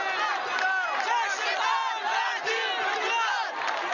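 A crowd of men and boys shouting together, many raised voices overlapping without a break.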